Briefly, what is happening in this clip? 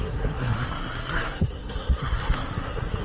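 Wind rushing over an action camera's microphone and mountain bike tyres rolling over a packed gravel trail at speed.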